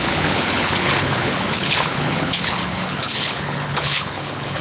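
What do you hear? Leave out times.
Cut fruit being tossed and mixed in a stainless steel bowl by a plastic-gloved hand: a run of irregular clatters, squelches and rustles of fruit, seasoning and plastic glove against the metal. A low steady hum lies underneath.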